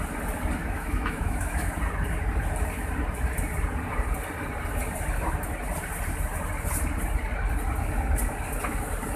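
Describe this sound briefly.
Steady low rumble of a vehicle's engine with road noise, heard from inside the cab while it crawls through a flooded road.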